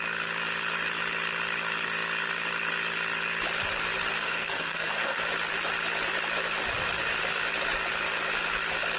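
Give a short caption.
Small DC toy motor running steadily with a high whine, driving a homemade mini water pump through a rubber-band belt and pulleys.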